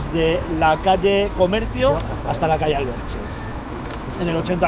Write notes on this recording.
Pacífico Puente Abierto - CC Daoiz y Velarde (antiguos Cuarteles de Artillería)